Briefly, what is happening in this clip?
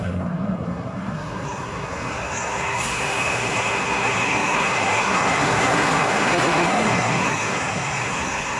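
City transit bus running low and steady.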